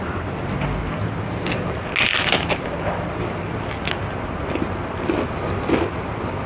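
A bite into a crisp kerupuk cracker: one loud crunch about two seconds in, followed by faint chewing clicks.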